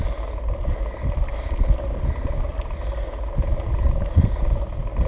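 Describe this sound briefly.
Wind and riding noise on a GoPro carried on a mountain bike climbing a concrete track: a steady low rumble.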